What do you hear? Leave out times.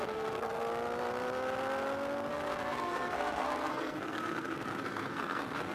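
Sport motorcycle engine at high revs, its pitch rising as it accelerates and falling as it slows into corners, over a steady rush of wind.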